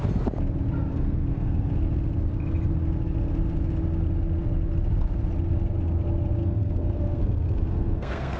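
Minibus engine and road noise heard from inside the cabin while driving: a steady, muffled low drone with a humming tone. Near the end it cuts off abruptly to brighter open-air sound.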